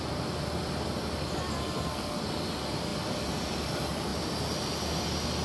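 Steady low rumble and hiss of outdoor background noise, even throughout with no distinct event.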